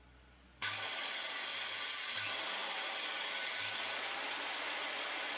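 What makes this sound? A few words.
circular saw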